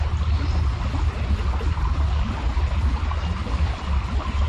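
A small rocky creek trickling and flowing steadily, an even wash of water sound with a low rumble underneath.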